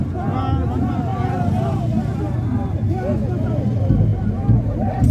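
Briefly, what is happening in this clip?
A large crowd on the move, with many voices talking and shouting over one another at once.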